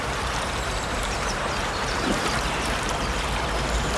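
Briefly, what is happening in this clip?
Small brook splashing and trickling steadily, with birds chirping now and then.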